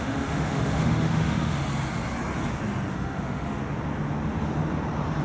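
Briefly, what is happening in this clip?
Steady city road traffic.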